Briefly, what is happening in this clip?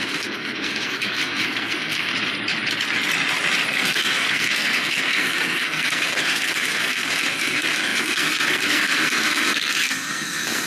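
Trackmaster 2.0 Gordon motorized toy engine running on plastic track.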